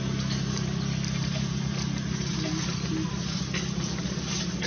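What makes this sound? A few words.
motor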